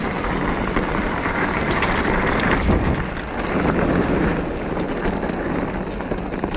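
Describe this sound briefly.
Mountain bike ridden along a dirt singletrack trail: tyres rolling over the dirt with a steady rush of noise, many small clicks and rattles from the bike, and wind on the microphone.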